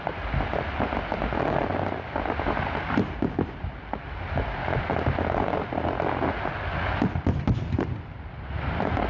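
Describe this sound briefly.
Aerial fireworks shells bursting in quick succession at a large display: many sharp bangs with a continuous din between them, with no pause.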